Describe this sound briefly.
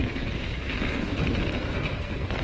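Wind buffeting the camera microphone while a mountain bike rolls down a dirt and gravel trail, its tyres running over the surface, with scattered clacks and rattles from the bike over bumps.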